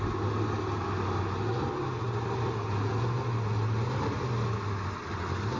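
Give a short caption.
Supercharged muscle-car engines heard in turn. First a steady idle as a car rolls slowly.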